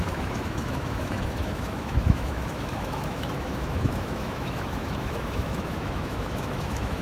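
Rain-swollen creek water running steadily, pouring past a culvert pipe, with two brief low thumps about two and three and a half seconds in.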